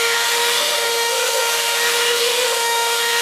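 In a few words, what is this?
vacuum cleaner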